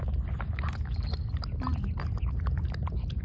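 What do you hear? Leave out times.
Two French bulldogs eating together from a small plastic bowl: quick, wet chewing and smacking with many small clicks.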